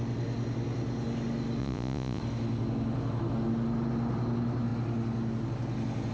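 Husqvarna R214TC front-deck rider mower running steadily while mowing, a constant engine drone heard from the driver's seat.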